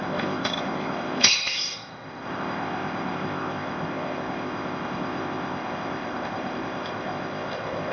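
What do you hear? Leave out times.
Scattered light metallic clinks of hand tools, a long wrench bar and a pry bar, on the cast housing of a JCB 3CX backhoe loader's axle as it is unbolted and pried apart to reach the brake linings. A steady mechanical hum runs underneath. The sound drops out briefly.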